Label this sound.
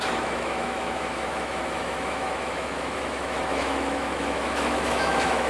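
diesel locomotive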